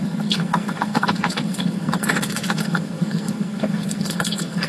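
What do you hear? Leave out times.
Close-miked chewing of soft chocolate mousse cake and chocolate-coated sweets: faint, frequent wet mouth clicks and smacks. A low steady hum runs underneath.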